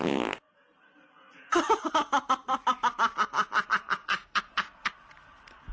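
A person laughing in a long run of quick ha-ha bursts, about five a second, trailing off toward the end. A short burst of noise comes just before it, at the very start.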